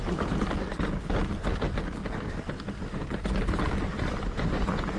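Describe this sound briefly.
Mountain bike descending a rough trail: wind buffeting the microphone as a steady rumble, with tyres on dirt and stones and many sharp clicks and rattles from the bike.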